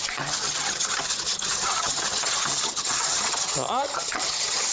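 Clear plastic wrapping crinkling and rustling with scattered clicks as a pop filter is handled and pulled out of its cardboard box.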